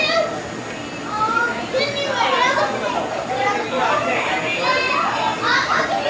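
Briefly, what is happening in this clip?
Several children's voices talking and calling out over one another, high-pitched and continuous, the sound of kids at play.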